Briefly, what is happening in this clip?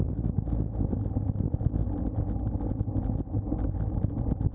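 Steady rush of wind and road noise on a bicycle-mounted action camera riding at speed.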